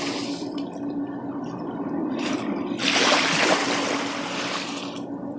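River water rushing and trickling steadily, with a faint steady hum underneath. The noise swells louder and brighter for about two seconds in the middle.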